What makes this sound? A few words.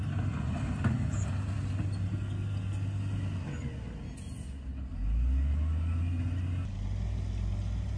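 wheel loader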